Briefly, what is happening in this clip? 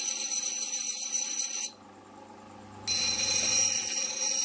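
Two-wheel bench grinder grinding a flat metal piece held against a running wheel: a loud, shrill, ringing screech.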